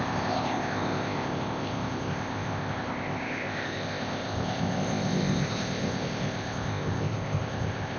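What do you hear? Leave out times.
Road traffic on a wide multi-lane city avenue.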